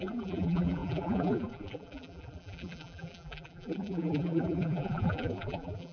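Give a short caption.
Scuba diver's regulator breathing heard underwater.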